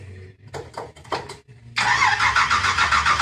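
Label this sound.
car engine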